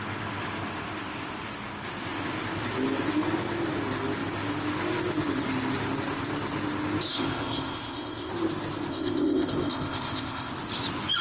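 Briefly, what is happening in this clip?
Colored pencil scratching on paper in quick, rhythmic back-and-forth shading strokes.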